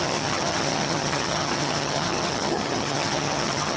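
Rushing water of a rocky mountain stream running over rapids, a steady, fairly loud wash of noise.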